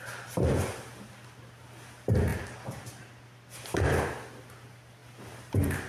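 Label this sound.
jumping person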